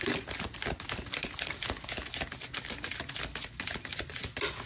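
Oracle cards being shuffled by hand: a dense run of soft clicks and card-on-card rustling, with one sharper snap near the end.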